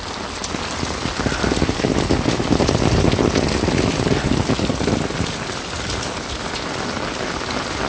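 Heavy rain falling steadily on a wet paved lane, a dense patter and splash of drops. It swells louder for a few seconds starting about a second in, then settles back.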